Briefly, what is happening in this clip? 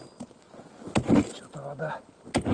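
A hatchet chopping into river ice: many irregular sharp blows with crunching and scraping of broken ice, opening a hole to reach the water.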